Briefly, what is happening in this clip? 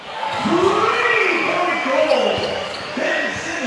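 Live basketball game sound in a gym: a ball bouncing on the hardwood court under a steady hum of crowd voices echoing in the hall.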